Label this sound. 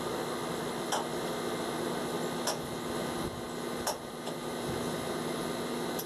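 grill igniter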